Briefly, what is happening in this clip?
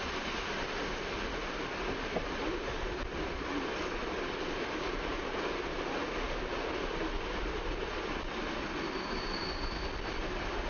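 Flåm Railway train running downhill, heard at an open carriage window: a loud, steady rumble and rattle of wheels on the rails.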